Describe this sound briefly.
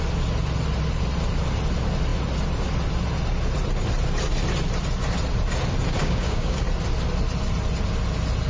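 Steady drone of a road vehicle cruising on a highway: a deep engine rumble under constant road and tyre noise, even throughout.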